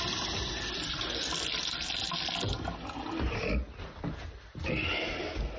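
Bathroom sink faucet running on the hot side, water flowing steadily now that pressure is back to the refilled water heater. The flow stops a little under three seconds in, followed by a couple of soft thumps.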